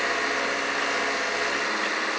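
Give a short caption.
Kobelco Yutani crawler excavator's diesel engine running steadily while the machine crawls off a flatbed truck down the loading ramps.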